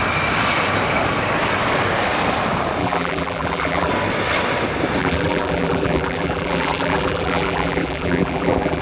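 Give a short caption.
Airbus A320 jet engines during a landing.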